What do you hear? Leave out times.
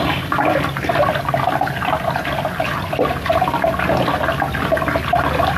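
Soapy water splashing, trickling and dripping in a plastic basin as an abacus part is washed by hand, with scattered light knocks of the part against the basin.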